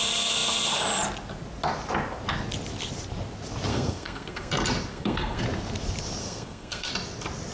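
Cordless drill-driver running steadily as it drives a screw through a brass rim-lock keep into a wooden door frame, stopping suddenly about a second in. After it stops there are faint scattered clicks and taps.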